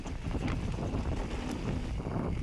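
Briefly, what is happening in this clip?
Mountain bike ridden fast down a dirt forest trail, heard from a camera mounted on the rider or bike: wind buffeting the microphone over tyre noise on dirt and dry leaves, with many short clicks and rattles from the bike over bumps.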